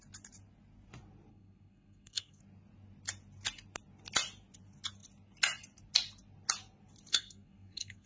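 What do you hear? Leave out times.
42cosmo Life & Death haptic fidget sliders being worked by hand, their magnetic bullet pieces making many sharp metallic clicks in irregular quick clusters with short pauses.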